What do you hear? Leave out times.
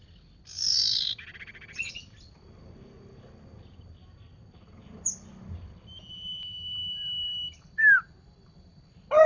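Caged ioras calling.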